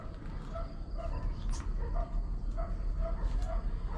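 An animal's short, high squeaking calls, repeated about two or three times a second over a steady background hiss.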